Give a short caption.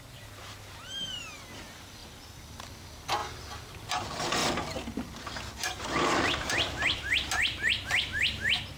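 Newborn kitten crying with high-pitched mews, some single and drawn out, others in quick runs of short falling cries.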